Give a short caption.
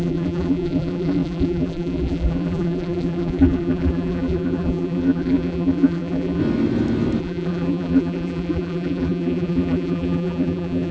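Boeing 737-800 airliner heard from inside the cabin: a loud, steady low rumble of engines and airflow.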